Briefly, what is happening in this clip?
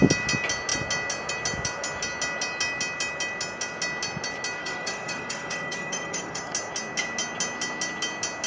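Freight train moving away down the line, its wheels thumping over rail joints.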